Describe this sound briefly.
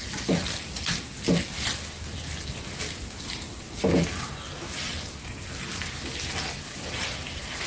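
Silicone spatula stirring a prawn chilli fry in a non-stick frying pan: faint, scattered soft scrapes and light knocks against the pan at irregular intervals.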